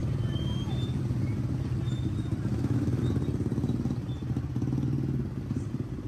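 Motor scooter engines running close by at low speed, a steady low hum, with people talking.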